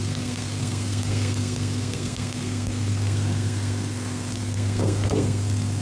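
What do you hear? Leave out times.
Chopped onions sizzling steadily in hot oil in a kadhai, with small crackles and a spoon stirring them now and then. This is the early frying stage, with the onions being taken to a light golden colour. A steady low hum runs underneath.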